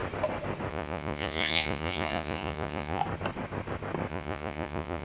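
Beer poured from a glass bottle into a drinking glass: faint splashing and trickling of liquid filling the glass.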